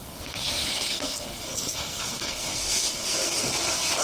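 Close rustling and scuffling as a Yorkshire terrier–schnauzer puppy squirms against a hand on a stiff-fibred rug, with two sharp clicks about a second in and a louder rustle near the end.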